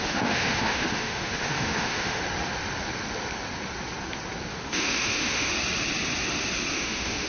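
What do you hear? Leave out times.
Water poured from a kettle onto a campfire's hot embers, hissing loudly as it turns to steam.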